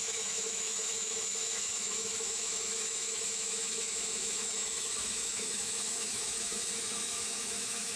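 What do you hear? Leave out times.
Dauntless high-level plastic toilet cistern refilling after a flush: water hisses steadily through the inlet valve, with a high whistle that rises slowly in pitch.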